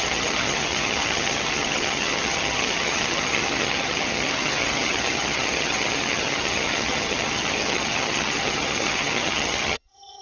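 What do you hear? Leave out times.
Steady rush of a fast, rocky mountain stream.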